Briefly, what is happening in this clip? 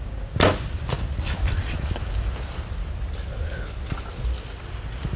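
Compound bow being shot.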